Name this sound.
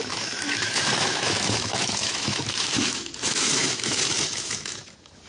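plastic bag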